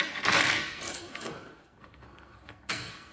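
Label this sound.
ratchet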